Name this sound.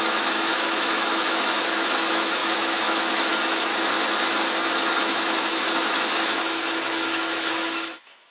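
metal lathe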